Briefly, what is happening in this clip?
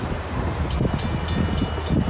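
Railroad grade-crossing warning bell ringing in quick, evenly spaced dings as the crossing gates lift after the train has cleared.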